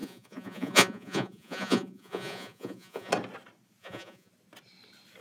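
Hands handling the needle-plate and bobbin-cover area of a sewing machine: a series of separate clicks and light knocks of plastic and metal parts with a little rubbing between them, the sharpest click about a second in.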